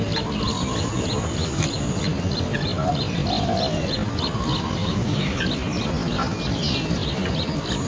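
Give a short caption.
Great myna nestlings begging in the nest, a long run of rapid, evenly repeated high chirps that goes on for most of the time as the parent feeds them.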